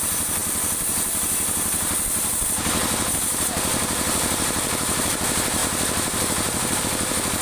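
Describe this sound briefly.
Band sawmill running steadily.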